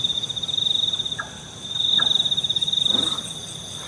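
Night insects trilling: a steady, high, finely pulsing chirr that swells for a second or so past the middle. A few faint, short falling notes sound under it.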